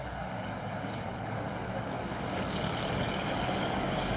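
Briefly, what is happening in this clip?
Street traffic: a steady rushing vehicle noise with a low rumble, growing gradually louder as of a vehicle approaching.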